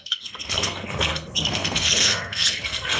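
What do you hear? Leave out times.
A flock of budgerigars chattering and chirping, a busy warble of many overlapping calls in stretches broken by a few brief lulls.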